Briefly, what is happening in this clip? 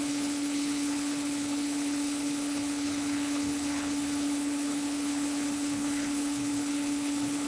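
A few light clicks.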